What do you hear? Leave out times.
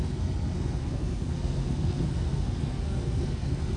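Semi-truck's diesel engine running steadily under a wash of road and wind noise, heard from inside the cab while cruising at highway speed.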